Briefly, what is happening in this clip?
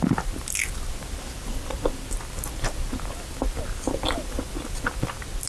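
A person chewing mouthfuls of dark chocolate layer cake, heard as many small, irregular wet mouth clicks.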